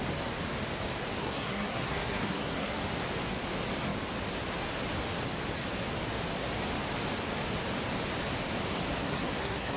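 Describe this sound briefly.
Niagara Falls' water pounding onto the rocks at its base: a loud, steady rush of noise that never lets up.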